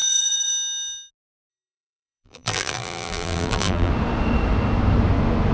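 A short, bright chime rings out and fades within about a second and a half. After a second of silence comes a brief burst of noise, then steady outdoor background noise with a low rumble.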